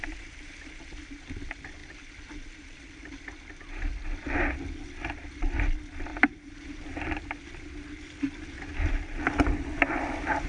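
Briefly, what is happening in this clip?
Water rushing and splashing along a small sailboat's hull under sail, with wind rumbling on the microphone.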